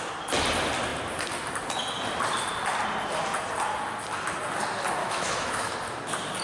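Table tennis rally: the ball clicks sharply again and again as it is struck by the paddles and bounces on the table.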